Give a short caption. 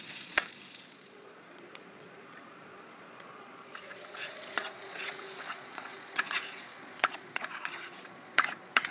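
Metal spatula scraping and clinking against a small camping pan as fried rice is stirred over a portable gas stove, with a light sizzle underneath.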